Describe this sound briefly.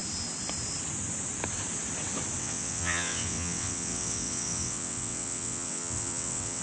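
Wind buffeting the microphone.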